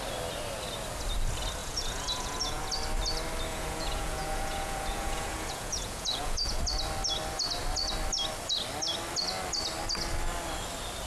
Haldon Forest, Exeter, UK - Under pylons Haldon Forest
This recording was made using a Zoom H4N. The recorder was positioned on the track on the butterfly walk in Haldon Forest Park under the electricity pylons. This area has the vegetation under the pylons cleared regularly this provides important habitat for butterflies such as the rare pearl-bordered fritillary. The pylons pass through the landscape and the slight audible buzz that they emit can be heard on the recording. A chainsaw is being used in the forest which can also be heard. This recording is part of a series of recordings that will be taken across the landscape, Devon Wildland, to highlight the soundscape that wildlife experience and highlight any potential soundscape barriers that may effect connectivity for wildlife.